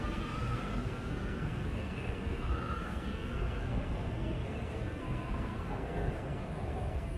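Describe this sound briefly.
Shanghai Metro train pulling out of an elevated station: a low rumble of wheels and carriages, with the electric traction motors' whine rising in pitch as the train accelerates.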